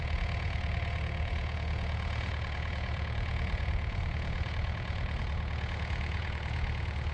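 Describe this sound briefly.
Massey Ferguson 135 tractor engine running steadily while pulling a plough.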